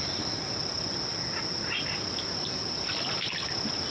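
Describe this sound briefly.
Steady high-pitched chorus of crickets, faint throughout.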